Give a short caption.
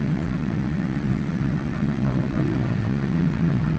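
Heritage railway carriage running along the track, heard from inside: a steady low rumble of wheels on rail with a constant hum.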